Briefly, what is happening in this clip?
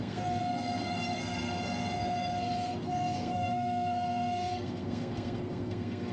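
HGMU-30R diesel-electric locomotive running at speed: a steady engine drone with wheel-on-rail noise.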